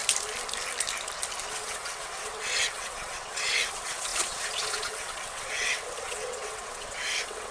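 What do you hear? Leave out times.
White domestic ducks quacking.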